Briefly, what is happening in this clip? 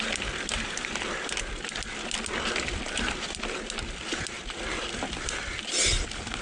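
Mountain bike climbing slowly up a steep dirt and root singletrack.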